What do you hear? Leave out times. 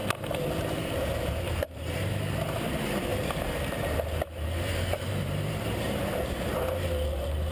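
Wind rushing over the microphone of a bike-mounted camera while cycling, mixed with tyre rolling noise and road traffic. It is a loud, steady rush with uneven low buffeting, cutting out briefly a few times.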